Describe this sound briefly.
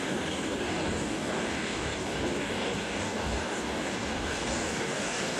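Freight train wagons (tank cars and open wagons) rolling steadily past at close range, wheels clacking over the rail joints with a faint steady squeal.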